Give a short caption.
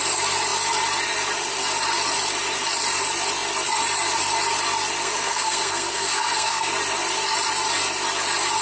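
Motor-driven grinding wheel running steadily, with a rough agate stone held against it and being wet-ground: a continuous grinding rasp over the motor's hum.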